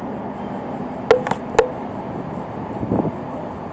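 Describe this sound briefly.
Renfe Class 448 electric multiple unit pulling out of a station, a steady running rumble broken by about half a dozen sharp, ringing clacks at uneven intervals as its wheels pass over track joints.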